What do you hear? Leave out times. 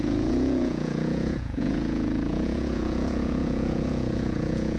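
Dirt bike engine revving up and dropping back again and again as it is ridden slowly over a steep, slippery mud trail, with knocks from the bike over the rough ground.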